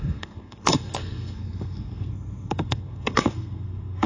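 Spring-steel retaining clips on a Harley-Davidson Night Rod Special's plastic airbox cover snapping open as they are pried with a flathead screwdriver. There are several sharp clicks, the loudest about a second in and about three and a half seconds in.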